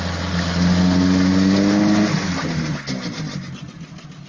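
Car engine revving, its pitch climbing for about a second and a half, then dropping back and fading away near the end.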